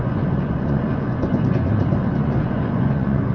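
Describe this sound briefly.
Steady low background hum.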